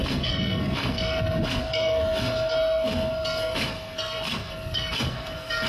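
Norfolk & Western Class J 611 steam locomotive passing slowly, hissing steam, with a bell ringing in a steady beat about twice a second.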